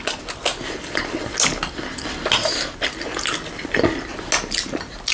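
Eating sounds close to the microphone: scattered light clicks and taps of food being torn and handled by hand over plates, with plate and cutlery clinks.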